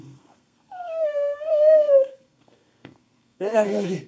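A high, wavering vocal whine, drawn out for about a second and a half and dipping at its end. A short voice sound follows near the end.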